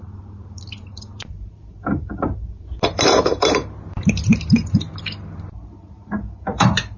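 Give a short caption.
Pomegranate liqueur being poured from a glass decanter over ice cubes in a glass tumbler.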